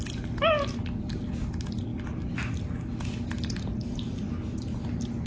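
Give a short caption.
Capuchin monkey chewing a soft banana, with faint wet mouth clicks.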